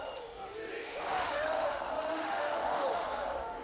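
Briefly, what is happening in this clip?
Large crowd of supporters shouting and cheering, many voices at once, swelling and falling in waves.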